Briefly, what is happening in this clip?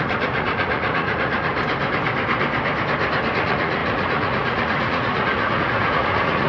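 Peppercorn A1 Pacific steam locomotive 60163 Tornado, a three-cylinder engine, pulling away with its train, its chimney exhaust beating in a quick, even rhythm. The sound grows steadily louder as the locomotive comes closer.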